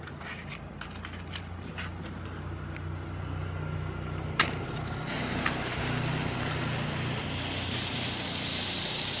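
A match is struck on its box about halfway through with a sharp scratch, then a firework fuse fizzes as it burns, the hiss growing louder toward the end. A steady low rumble runs underneath.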